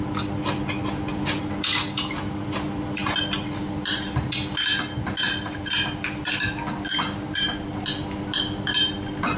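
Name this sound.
cutlery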